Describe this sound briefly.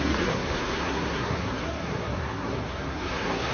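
Black Sea surf breaking and washing up the beach.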